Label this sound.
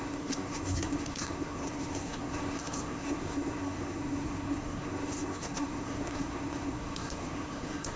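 paper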